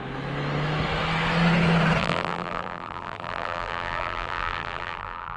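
Seat Ibiza 6J with a tuned 1.6 TDI common-rail diesel driving past. Engine and tyre noise build to a peak about two seconds in, the engine note drops in pitch as the car goes by, and the sound then fades away.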